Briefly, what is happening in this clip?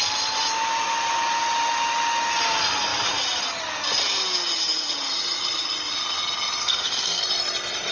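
Mafell PSS 3100 SE panel saw's plunge circular saw running along its rail, cutting Cembrit Cembonit fibre-cement board with a loud, hissy, high whine.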